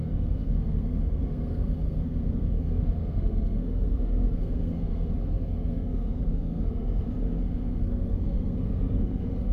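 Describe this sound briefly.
Steady low rumble of a car driving on a paved road, heard from inside the cabin, with a faint steady engine hum.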